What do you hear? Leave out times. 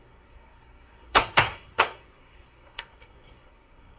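Sharp taps and clicks from handling trading card packs and a box on a table.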